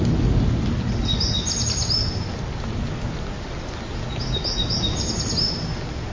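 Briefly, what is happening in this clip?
Steady rushing noise of rain and water.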